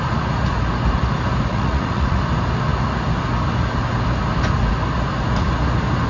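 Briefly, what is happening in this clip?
700 series Shinkansen running, heard from inside the passenger cabin as a steady low rumble with a hum under it.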